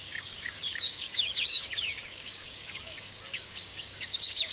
morning bird chorus, Mooste
late spring bird chorus